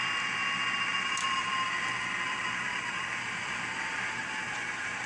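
Model railroad diesel switcher locomotive running along the track with a steady, high whine, a single sharp click about one and a half seconds in.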